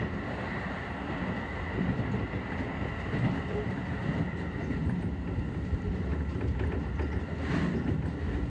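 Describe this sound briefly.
Keio 8000 series electric train running along the line.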